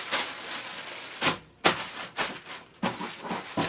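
Plastic packaging and a plastic mailer bag rustling and crinkling as items are handled and unwrapped, in irregular bursts, with a sharp knock a little under two seconds in.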